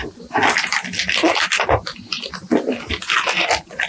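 Clear plastic packaging crinkling and rustling as hands handle and shift wrapped stationery, with a soft thump near the middle.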